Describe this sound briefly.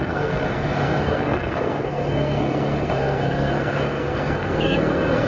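Quad bike engine running steadily as it is ridden along a road, its pitch shifting a few times with the throttle.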